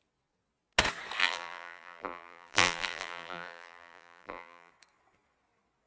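Two shotgun shots from a Fabarm XLR5 Waterfowler semi-automatic shotgun fired at a bird overhead, about half a second in and again nearly two seconds later, each trailing off in a long echo. Two fainter sharp cracks follow, the second near the middle.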